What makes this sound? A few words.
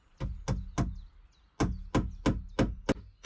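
hammer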